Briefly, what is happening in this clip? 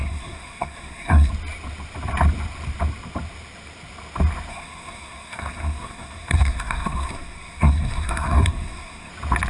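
Whitewater rapids rushing past a canoe.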